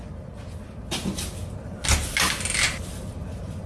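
Footsteps and light knocks of a person walking out of a small room: a handful of irregular soft taps, the strongest about two seconds in, over a low room hiss.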